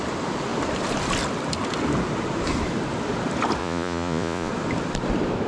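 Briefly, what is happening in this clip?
Shallow, rocky mountain stream running over stones: a steady rushing wash of water, with a few faint short splashes over it.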